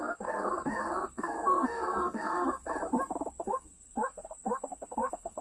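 White-breasted waterhen calling: a repeated run of call notes, about two a second, that breaks about halfway into shorter, quicker notes.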